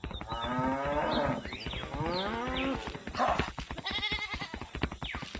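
Cows mooing, several calls overlapping one another.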